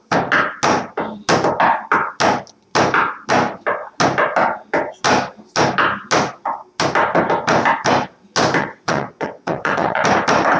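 Hand drumming on a wooden tabletop: a steady run of sharp taps and thunks about three a second, getting faster and denser near the end.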